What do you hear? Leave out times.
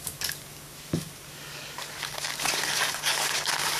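Hands rustling through a fabric gear pouch and pulling out a small spiral notepad, with scattered small clicks.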